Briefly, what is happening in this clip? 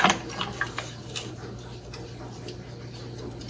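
Tennis string being woven by hand through the main strings of a racquet.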